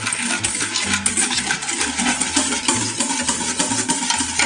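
Wire balloon whisk beating a matcha mixture in a stainless steel bowl: fast, steady splashing and scraping with many small metallic clicks of the wires against the bowl, as the mixture is whipped toward a soft, fluffy foam.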